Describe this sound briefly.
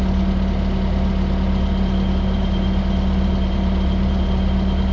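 Excavator's diesel engine running steadily.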